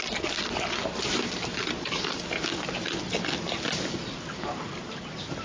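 A goat chewing and eating fish: a run of irregular short clicks, close to the microphone, that thins out and fades about three and a half seconds in.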